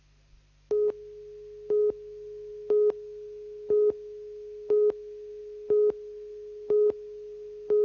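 Videotape countdown leader tone: a steady tone with a short, louder, higher pip once a second, nine pips in all, then it cuts off suddenly near the end.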